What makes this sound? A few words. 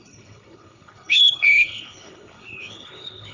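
magpie-robin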